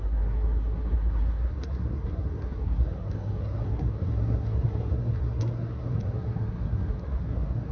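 Steady low rumble of a car's tyres and engine cruising on a motorway, heard from inside the cabin. A faint tick repeats about every two-thirds of a second through the middle of it.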